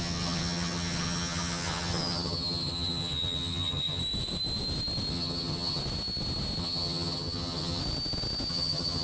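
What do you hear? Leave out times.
Jetcar's jet engine running, heard from inside the car's cabin: a loud steady rush under a high turbine whine.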